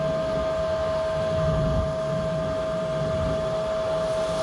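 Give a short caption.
Pilot boat's engines running at speed, a steady drone with a constant high whine over it, and the wake water rushing alongside the hull.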